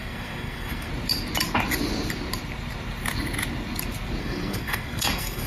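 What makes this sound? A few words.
carving knife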